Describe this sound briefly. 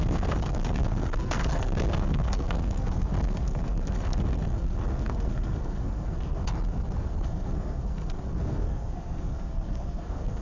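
Tornado winds hitting a house: a loud, continuous rumbling rush of wind buffeting the microphone.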